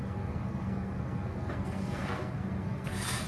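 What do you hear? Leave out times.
Steady low hum and hiss from a stovetop heating a pot of water under a stainless steel bowl.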